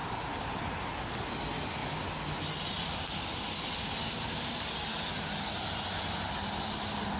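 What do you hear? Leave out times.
Road traffic on a multi-lane street.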